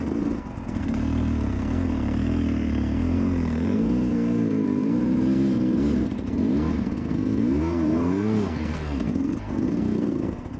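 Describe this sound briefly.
Dirt bike engine revving up and down over and over, each rise and fall of the throttle clearly heard, as the bike is ridden over rough off-road ground.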